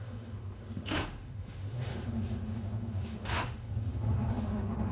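Oscillating multi-tool shaker on a sawdust hopper rattling the grate in short bursts, twice, about two and a half seconds apart, on an Arduino-set delay. A steady low rumble underneath grows louder near the end.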